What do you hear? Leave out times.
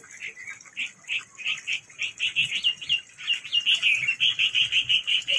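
A small bird calling.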